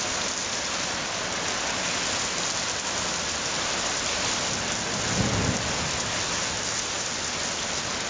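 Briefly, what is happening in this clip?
Heavy thunderstorm rain pouring steadily onto pavement and lawns.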